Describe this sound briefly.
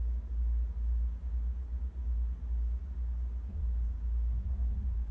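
Steady low rumble and hum of a large aquarium's water pump and aeration.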